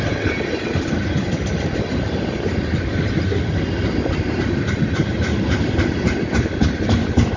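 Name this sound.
freight train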